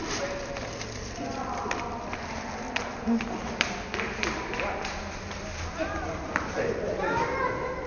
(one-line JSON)
{"title": "Ascoli Piceno AP, Italia - wld - in the chiostro", "date": "2013-07-18 18:07:00", "description": "in the cloister of the Palace of the Captains, the town hall of the city\nEdirol R-09HR", "latitude": "42.85", "longitude": "13.58", "altitude": "162", "timezone": "Europe/Rome"}